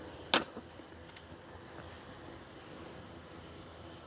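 Steady high-pitched night chorus of crickets and other insects. About half a second in, a single sharp click, a knife striking the cutting board as steak is cut.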